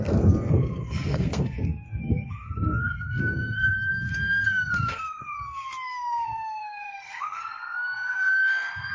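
Emergency vehicle siren in a slow wail, its pitch sliding down and then back up in cycles of about five seconds. Rhythmic low thumps sound under it through the first half.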